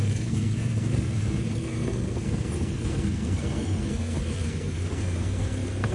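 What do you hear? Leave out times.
Side-by-side UTV engine driving a trail with the throttle coming on and off.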